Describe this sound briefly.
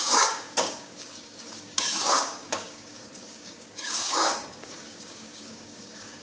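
Metal spatula scraping and clinking against a metal kadhai as a thick, half-cooked vegetable mixture is stirred, in many irregular strokes.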